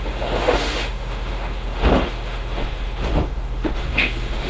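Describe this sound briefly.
Fabric rustling and light handling noises as a jacket is taken off and tossed onto a bed.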